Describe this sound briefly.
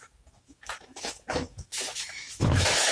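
Plastic Lego pieces being handled and rummaged through, clattering.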